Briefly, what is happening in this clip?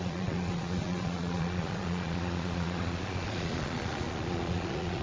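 Machine-shop machinery running.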